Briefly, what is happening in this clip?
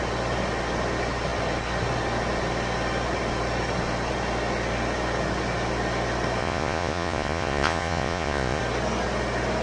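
Kubota BX23S compact tractor's three-cylinder diesel engine running steadily while it powers the backhoe digging out a stump, with a few light knocks.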